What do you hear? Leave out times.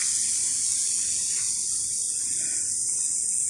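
Meat sizzling on an asado grill over charcoal embers: a steady high hiss with scattered small pops and crackles.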